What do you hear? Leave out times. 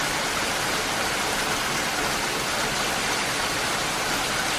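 Steady rainfall, an even hiss that holds the same throughout.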